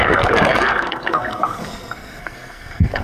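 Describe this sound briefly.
Heard underwater.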